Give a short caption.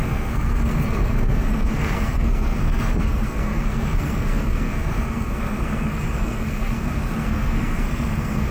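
Car driving along a rough dirt road, heard from inside the car.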